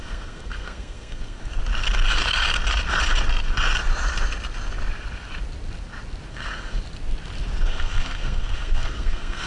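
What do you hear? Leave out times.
Skis scraping and hissing over packed snow in irregular bursts as they turn.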